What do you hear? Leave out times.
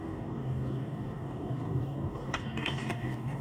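Cars passing on a street: a steady low engine hum that swells and fades, with a few sharp clicks.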